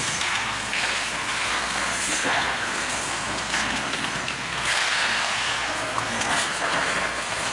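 Ice hockey play on an indoor rink: a steady scraping hiss of skate blades on the ice, with stick and puck noises and indistinct voices.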